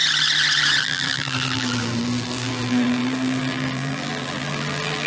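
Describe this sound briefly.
Car engine revving hard as the car pulls away.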